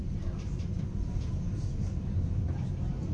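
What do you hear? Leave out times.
Tram running on its rails: a steady low rumble heard from inside the car.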